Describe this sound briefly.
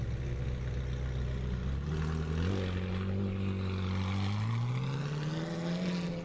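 Supercar engines running and revving on a street as cars drive past.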